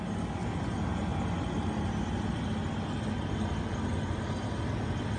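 Sharp window air conditioner running on high cool, heard from its outside rear: a steady low hum.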